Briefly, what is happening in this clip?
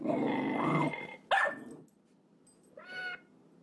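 Small mixed-breed dog growling in play in four short bursts.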